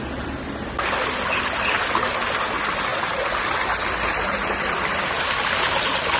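Shallow stream of water running over rocks, a steady rushing noise that comes in suddenly about a second in.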